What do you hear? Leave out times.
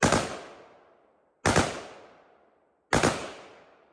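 Seven shots from a 5.56 AR pistol fired semi-automatically, each sharp crack trailing off in a long echo.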